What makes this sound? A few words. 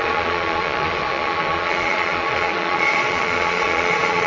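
lathe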